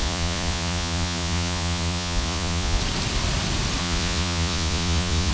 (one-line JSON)
{"title": "Tempelhofer Feld, Berlin - wind in birch trees", "date": "2019-08-17 15:50:00", "description": "place revisited (often here, if possible...) wind in the birches\n(Sony PCM D50, Primo EM172)", "latitude": "52.48", "longitude": "13.40", "altitude": "42", "timezone": "GMT+1"}